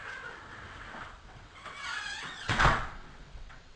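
A front door swinging shut, its hinges squeaking, then closing with a thud just before three seconds in.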